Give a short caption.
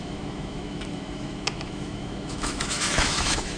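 A few short, soft rustling and handling noises close to a handheld microphone, over a faint steady hum.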